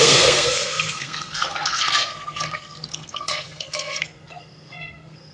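Water poured from a vessel into an aluminium pressure cooker holding dal: a loud gush at the start that dies away over about two seconds, then a few splashes and drips until about four seconds in.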